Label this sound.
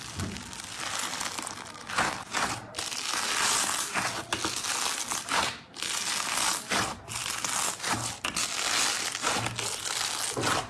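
slime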